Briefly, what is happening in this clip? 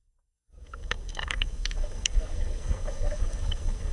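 Water gurgling and sloshing with a heavy low rumble, a faint steady hum and scattered sharp splashy clicks.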